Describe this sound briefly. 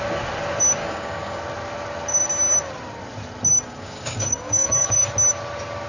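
Induction cooktop's touch-control panel beeping again and again as its buttons are pressed, short high identical beeps, some in quick runs.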